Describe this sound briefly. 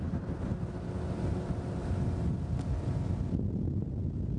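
Heavy wind rumble on the microphone from a motorboat running across open river water.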